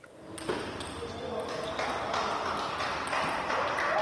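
Table tennis rally: a celluloid ball being struck back and forth, sharp pings of ball on bat and table at about two a second, over a background murmur of voices.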